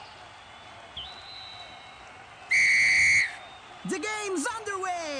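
Referee's whistle blown in one loud, steady blast lasting under a second, about three seconds in, signalling the kickoff. A fainter short tone comes before it, and voices chatter after it.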